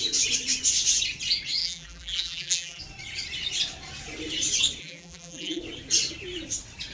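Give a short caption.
A flock of domestic pigeons feeding on grain scattered on concrete.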